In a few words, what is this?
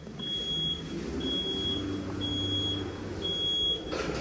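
elevator door alarm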